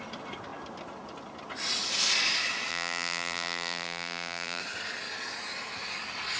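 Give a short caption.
Replica Mary Ann steam locomotive working along the line with a fast run of chuffs and clicks that grows louder.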